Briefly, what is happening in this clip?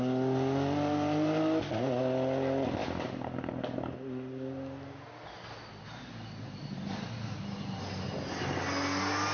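Ford Fiesta Rally4's turbocharged three-cylinder engine pulling hard past at full throttle, its pitch rising, dipping at a gear change and rising again.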